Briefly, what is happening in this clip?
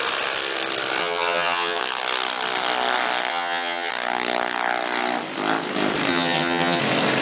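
Junior dragster single-cylinder engines running at full throttle down a drag strip, a loud buzzing engine note.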